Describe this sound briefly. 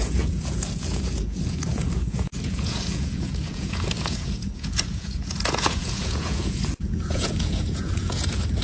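Soft scraping and rustling as a small knife trims soil from the stems of small wild mushrooms held in the hand, with dry leaves crinkling. Several light strokes are scattered through, over a low steady rumble.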